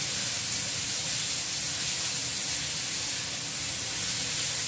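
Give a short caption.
A metal spatula clinking and scraping against a steel wok in a row of sharp clicks.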